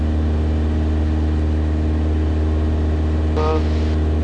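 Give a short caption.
Cessna 172 Skyhawk's piston engine and propeller droning steadily in cruise, heard from inside the cabin.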